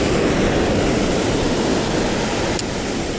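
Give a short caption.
Ocean surf breaking and washing up the sand close by, a steady rushing noise.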